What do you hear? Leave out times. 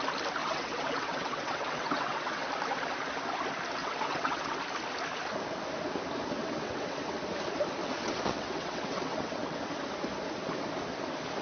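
Small forest stream flowing steadily, an even babbling and trickling of water.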